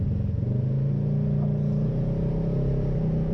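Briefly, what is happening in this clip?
Polaris RZR side-by-side engine running at low trail speed, heard from inside the cab.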